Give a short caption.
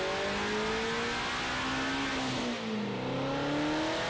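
Twin-turbocharged 5.2-litre flat-plane-crank V8 of a 2019 Shelby GT350 running on a chassis dyno. It starts quiet.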